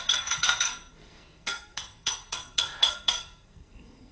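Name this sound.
pots and pans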